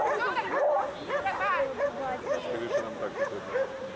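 A beagle barking and yipping over and over, short high calls a few times a second, loudest in the first second.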